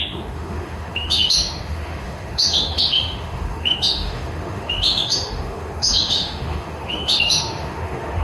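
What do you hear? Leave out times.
Caged European goldfinch of the large 'major' race singing: short bursts of quick, high chirping notes, phrase after phrase with brief pauses between them.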